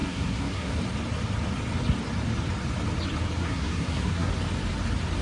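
Steady low rumbling background noise with no distinct events, apart from one faint tap about one and a half seconds in.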